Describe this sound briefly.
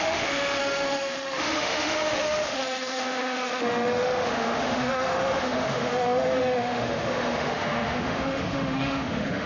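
A pack of Super 1600 rallycross cars racing, with their 1.6-litre four-cylinder engines revving hard together. Several engine pitches at once rise and fall as the cars accelerate and lift through the corners.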